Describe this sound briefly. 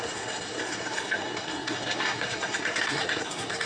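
A stick stirring and scraping resin in a small plastic cup while epoxy is mixed.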